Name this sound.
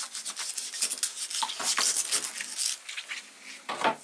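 wire brush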